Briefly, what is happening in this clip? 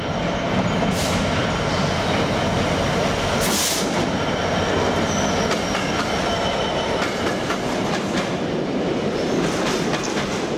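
Freight train approaching and running past.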